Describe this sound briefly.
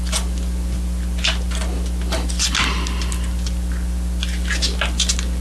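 Square sheet of paper being folded and creased by hand: scattered soft rustles and crinkles.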